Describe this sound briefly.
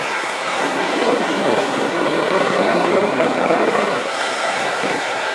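Detroit Diesel 12V92 two-stroke V12 diesel of a Rite 750 Earthquake four-wheel-drive tractor working under load, pulling a 20-bottom moldboard plow: a steady engine drone with a high whine over it.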